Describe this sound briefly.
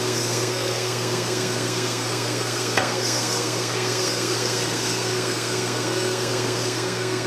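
Bosch EPS 205 diesel injector test bench running with a 6.7-litre Dodge common-rail injector mounted: a steady, loud hum and hiss.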